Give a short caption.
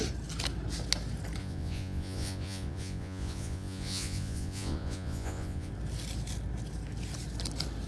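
X-Acto craft knife scoring and cutting through cardboard: faint scratchy strokes and small clicks, with a few sharper ticks.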